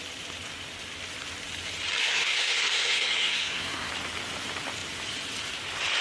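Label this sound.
pouring grain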